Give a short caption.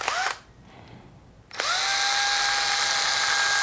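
Cordless drill: a couple of short trigger bursts, the motor whining up in pitch each time.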